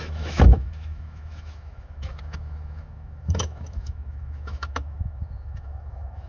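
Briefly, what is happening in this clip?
Hard plastic trunk floor cover being set back into a car's trunk: several knocks and clatters as it is dropped in and pressed into place.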